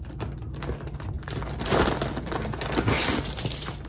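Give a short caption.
White plastic poly mailer bag crinkling in several short bursts as it is handled.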